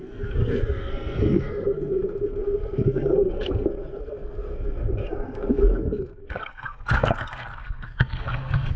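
Muffled underwater sound picked up by a camera held below the surface, with bubbling from a swimmer exhaling and a steady droning tone. About six and a half seconds in, the camera breaks the surface and water splashes and sloshes around it.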